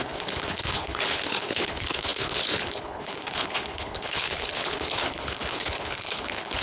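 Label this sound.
plastic bag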